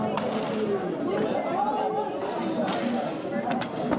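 Several people's voices chattering, with a few sharp clacks about half a second in and twice in quick succession near the end.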